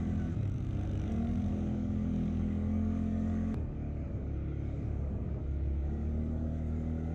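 Quad bike (ATV) engine running while riding on a dirt track, its pitch stepping up and down with the throttle. There is an abrupt break in the sound about three and a half seconds in.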